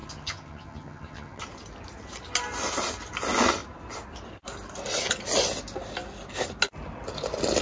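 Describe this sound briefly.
Close-up eating sounds: slurping noodles and soup from a steel bowl, with chewing.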